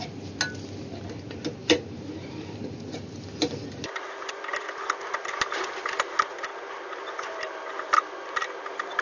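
Small metallic clicks and taps of pliers and steel parts as the collar is worked onto the top of a Kugelfischer warm-up regulator held in a vise. The clicks are sharp and irregular, coming more often in the second half.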